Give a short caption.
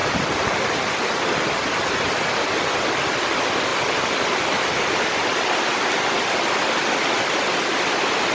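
Fast mountain creek rushing over rocks as white water, a steady, unbroken rush of water.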